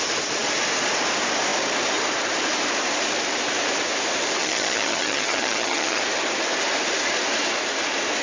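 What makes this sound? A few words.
freight train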